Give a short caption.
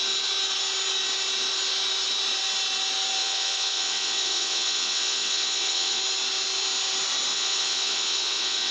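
Electric wall-putty sander running steadily as its disc sands a puttied wall, together with the dust-extraction vacuum drawing through its hose. A constant hum with a steady tone and hiss that does not change.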